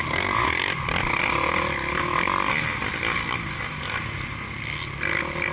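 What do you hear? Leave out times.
Sport quad's engine revving hard and backing off again and again under racing throttle, heard from the rider's helmet.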